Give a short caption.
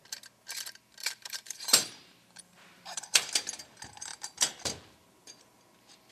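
Scattered metal clicks, clinks and knocks of a 316 stainless steel sanitary butterfly valve being taken apart by hand as its single body clamp is undone.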